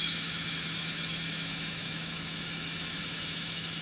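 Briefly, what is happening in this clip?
Steady mechanical drone of a combine harvester: a constant low hum with a hiss and several high-pitched whines over it, unchanging throughout.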